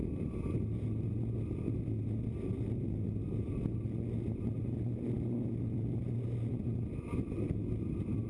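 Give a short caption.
DJI F550 hexacopter's six electric motors and propellers buzzing, heard close up from on board, with a low steady hum that drops out and returns several times as the craft manoeuvres. Wind rumbles heavily on the microphone throughout.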